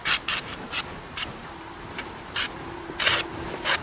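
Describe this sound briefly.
Stick of homemade charcoal scratching and rubbing across paper in quick, irregular strokes as a sketch is drawn.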